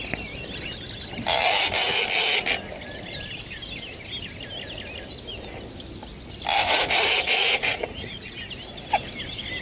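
Spinning reel's drag buzzing in two rasping bursts of about a second each, as a hooked wels catfish pulls line off it during the fight. Birds chirp faintly in between.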